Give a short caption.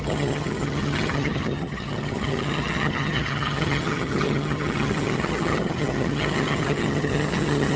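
Passenger train running on the rails, heard from aboard its Chinese-built carriages: a loud, steady running noise.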